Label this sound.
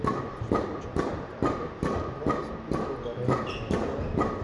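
knocking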